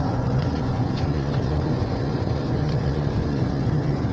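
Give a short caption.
Steady drone of a jet airliner heard from inside the passenger cabin during descent: engine and airflow noise. A few brief clicks come through it.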